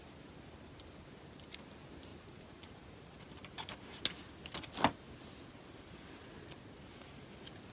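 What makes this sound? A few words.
stickers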